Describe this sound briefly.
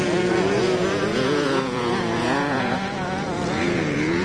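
Off-road motorcycle engines revving up and down as the bikes race, with the pitch rising and falling constantly.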